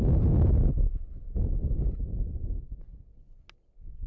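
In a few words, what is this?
wind noise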